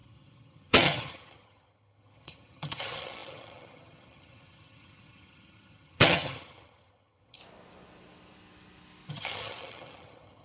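Percussion-cap black-powder revolver, a Colt 1860 Army fitted with a short 3-inch barrel, fired twice about five seconds apart: loud sharp reports, each with a brief fading tail. Between and after them come two fainter gunshots with longer echoing tails and a couple of light clicks.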